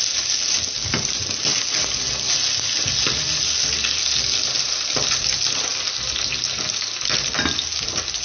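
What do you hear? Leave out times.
An egg frying in a hot pan, sizzling steadily.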